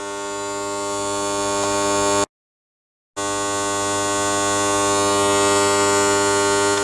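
Starter motor cranking a 3.5 L 24-valve V6 (EGG) engine with its spark plugs out for a compression test, a steady buzzing whir at an even pitch. It cuts out completely for about a second a little over two seconds in, then resumes.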